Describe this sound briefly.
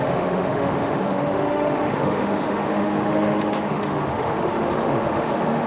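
Smart Roadster's small turbocharged three-cylinder engine pulling under acceleration, heard from inside the cabin, its pitch rising slowly, over steady road and wind noise.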